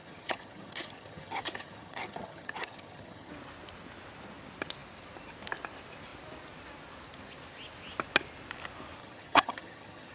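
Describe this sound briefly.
Kitchen knife slicing garlic and green onion on a wooden board.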